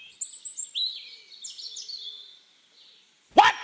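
Birds chirping in short, high calls, then a brief silence and a sudden loud, short cry near the end.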